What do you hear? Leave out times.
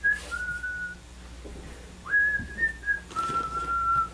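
A person whistling a short tune: two phrases of clear held notes stepping up and down in pitch.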